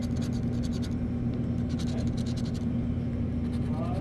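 Quick scraping strokes of a pen-shaped scratcher across the coating of a scratch-off lottery ticket, coming in short bursts of rapid strokes, over a steady low hum.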